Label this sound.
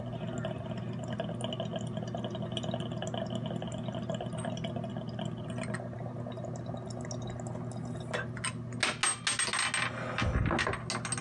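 dab rig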